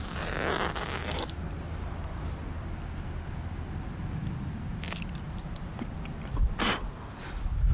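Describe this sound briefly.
Utility knife slicing through landscape weed fabric.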